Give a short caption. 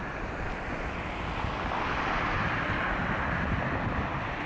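Steady outdoor background rumble and hiss.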